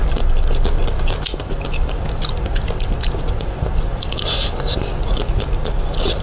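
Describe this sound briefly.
Close-miked biting and chewing of a crisp-shelled ice cream bar: the hard coating cracks and crunches in many small crackles, with chewing in between.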